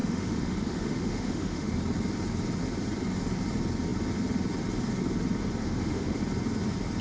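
Air-ambulance helicopter's turbine engines and rotors running at ground idle during shutdown: a steady rumble with a faint whine, muffled through the car windshield.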